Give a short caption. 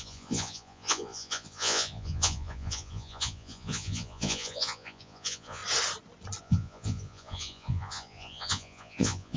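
Open-mouthed chewing and lip smacking of rice and potato curry, many short wet smacks one after another, with fingers mixing the rice on a steel plate.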